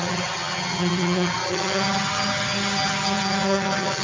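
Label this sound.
sander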